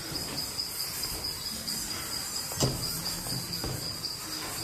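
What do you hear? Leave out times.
Insects calling in one steady, high-pitched drone.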